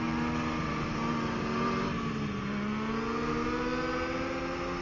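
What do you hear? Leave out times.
Several motorcycle engines running together, their pitch rising and falling as the riders rev and ease off.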